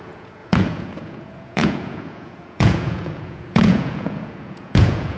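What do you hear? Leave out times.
Aerial firework shells bursting, each a sharp bang with an echoing tail.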